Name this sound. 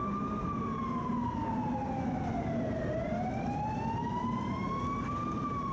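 siren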